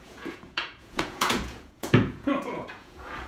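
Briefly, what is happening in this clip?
Mini hockey balls being shot at a goalie, striking his pads, stick and the floor in a run of sharp, irregular knocks and smacks, some in quick succession.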